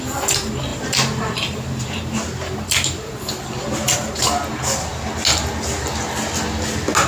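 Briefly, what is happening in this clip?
Spoon clinking and scraping against a bowl in irregular, scattered clicks, with chewing and eating sounds between them.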